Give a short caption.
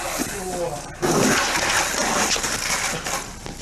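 Young men's voices and laughter without clear words, over steady camcorder tape hiss, with a skateboard knocking and rolling on concrete.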